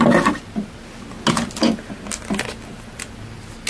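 Light clicks and taps of craft tools and materials being handled on a tabletop, with a short rustle at the start and a sharper click a little under two seconds in.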